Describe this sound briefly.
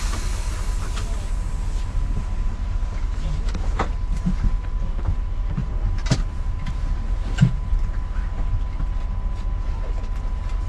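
Setra 516 coach's diesel engine idling with a steady low rumble, heard from inside the cab, with scattered light clicks.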